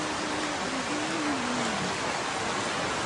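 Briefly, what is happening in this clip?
Heavy rain pouring steadily, a dense even hiss.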